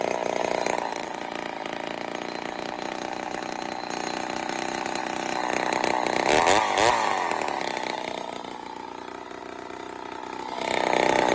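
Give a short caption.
Ported Poulan 245A two-stroke chainsaw engine running on its first start.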